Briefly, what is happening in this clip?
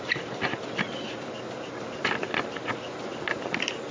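Irregular clicks, knocks and scrapes of a camera being handled and taken off its tripod.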